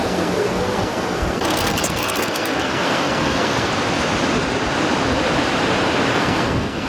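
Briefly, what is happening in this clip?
Ocean surf breaking and washing up the beach as a steady rushing noise, with wind buffeting the microphone.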